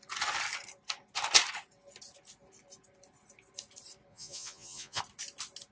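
Paper packaging rustling and sliding as the iPad in its paper wrap is handled and the wrap is folded back. There are two louder bursts of rustling about a second and a second in, then lighter, scratchier rustles.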